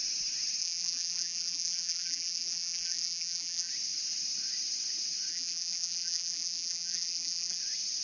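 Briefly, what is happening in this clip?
Steady, high-pitched insect chorus shrilling without a break.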